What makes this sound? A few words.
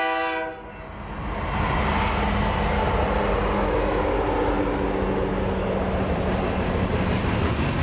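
train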